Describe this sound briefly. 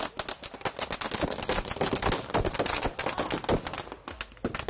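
Firecrackers bursting in rapid, crackling succession, a dense string of sharp bangs.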